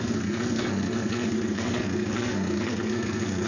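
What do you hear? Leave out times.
Bored-up 225 cc single-cylinder four-stroke drag bike engine, built from a Honda GL Pro, running through a racing exhaust.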